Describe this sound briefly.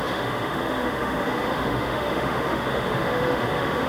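Car driving along a paved road, heard from inside the cabin.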